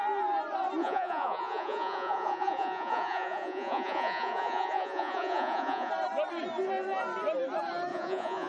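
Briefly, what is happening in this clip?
A dense crowd of mourners, many voices at once, crying and wailing aloud while others talk over them, steady and loud throughout.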